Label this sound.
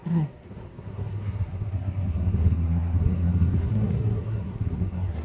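motor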